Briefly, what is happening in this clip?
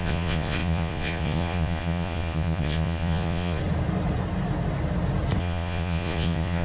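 Scattered light clicks and taps of hoses, clamps and a plastic connector being handled in an engine bay, over a steady low rumble.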